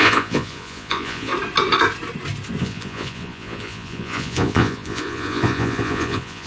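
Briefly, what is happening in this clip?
Steel workshop parts handled and screwed together by hand: nuts and threaded fittings clinking and scraping against each other, metal on metal, in short irregular bursts.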